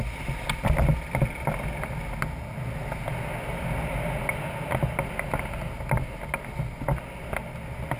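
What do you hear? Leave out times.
BMW F650GS Dakar's single-cylinder engine running at low speed on a rough gravel track, with frequent sharp knocks and clatters from the bike and camera mount jolting over the stones.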